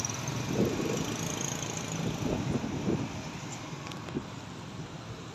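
Road traffic, mostly motorcycles, running and passing, over a steady low road hum.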